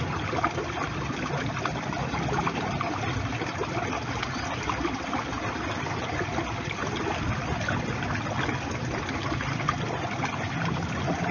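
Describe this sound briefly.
Small shallow stream running steadily over its bed: a continuous, even trickling rush of water, with a few faint clicks.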